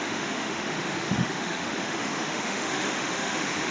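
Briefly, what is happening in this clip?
Large ocean surf breaking, a steady wash of noise without a break.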